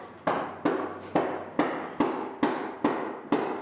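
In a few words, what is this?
hammer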